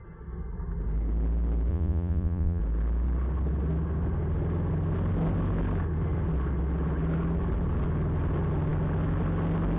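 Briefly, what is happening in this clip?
Motorcycle engine running steadily under way.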